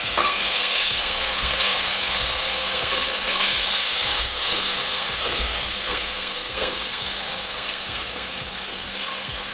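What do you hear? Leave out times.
Food sizzling in hot oil in a frying pan.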